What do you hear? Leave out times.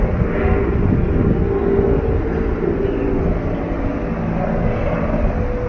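Distant engine noise.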